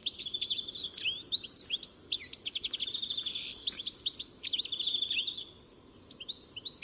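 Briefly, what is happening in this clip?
European goldfinch (Carduelis carduelis) singing.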